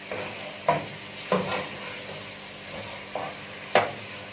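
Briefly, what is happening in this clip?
Minced meat sizzling as it is browned in an aluminium pot, a steady hiss.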